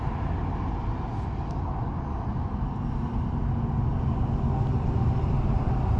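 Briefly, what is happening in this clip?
Steady rumble of road traffic, with vehicles passing at a distance.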